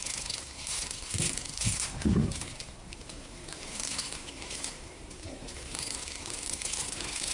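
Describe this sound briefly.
Battery-powered moving butterfly cat toy running: a small motor whirring, with the butterfly's wings fluttering and rattling.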